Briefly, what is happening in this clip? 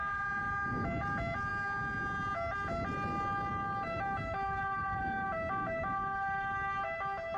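Emergency-vehicle sirens sounding continuously, several steady tones at once with brief regular dips in pitch, over the rumble of vehicle engines.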